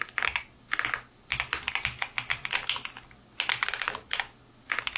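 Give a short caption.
Fast continuous typing on an Owlab Mr. Suit gasket-mount TKL mechanical keyboard fitted with Lavender switches.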